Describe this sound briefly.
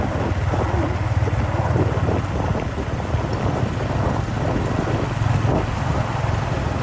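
Wind buffeting the microphone of a moving vehicle, over the steady low hum of its engine.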